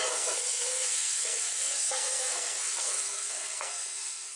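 Browned beef and bacon sizzling hot from the pan, with several short scrapes and knocks as the meat is moved into a Dutch oven. The sizzle eases off near the end.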